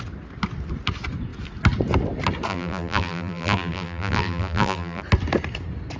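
Basketball being dribbled, a sharp bounce roughly every half-second to two-thirds of a second, with a few louder hits among them.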